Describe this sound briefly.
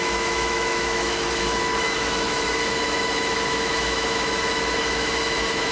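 HH-60G Pave Hawk helicopter in flight, heard from inside its cabin: a steady rushing noise with several steady high whining tones over it.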